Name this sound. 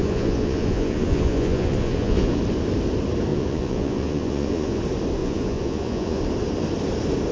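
surf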